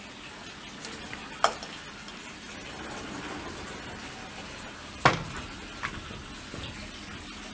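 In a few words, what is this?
pool water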